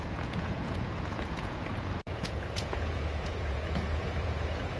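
Steady patter of light rain with scattered drip ticks, cut off for an instant about two seconds in.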